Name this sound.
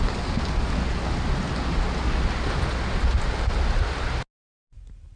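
rain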